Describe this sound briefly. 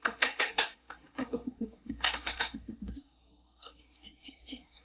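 Two metal spatulas rapidly chopping and tapping on the steel cold plate of a rolled-ice-cream pan, working whipped cream and blueberries.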